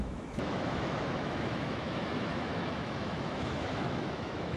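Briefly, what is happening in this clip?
Waves washing in on a sandy shore, with wind buffeting the microphone, as a steady rushing noise that swells louder a couple of times.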